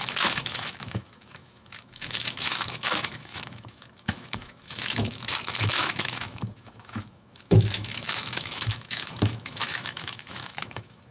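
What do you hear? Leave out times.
Foil trading-card packs being torn open and their wrappers crinkled, in bursts with short pauses between.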